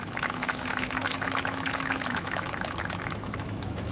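Audience applauding: many hands clapping irregularly, thinning out toward the end.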